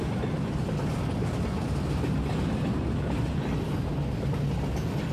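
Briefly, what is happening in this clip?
Kiamichi Railroad freight train's cars rolling past at a road crossing, a loud, steady rumble and clatter of steel wheels on the rails.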